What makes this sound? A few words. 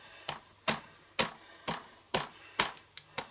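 ink pad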